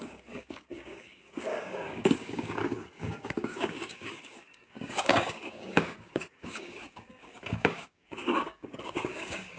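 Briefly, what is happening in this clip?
Cardboard shipping box being opened by hand.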